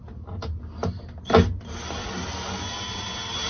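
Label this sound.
drill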